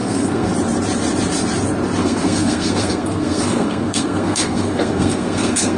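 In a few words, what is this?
marker pen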